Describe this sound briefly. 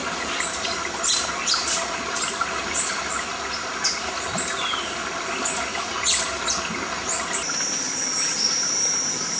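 Forest ambience of many short, high bird chirps in irregular succession over a faint steady insect hum.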